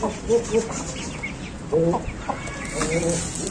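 Chickens clucking: short, low calls in small groups, one cluster right at the start, another about one and a half seconds in and a third a second later.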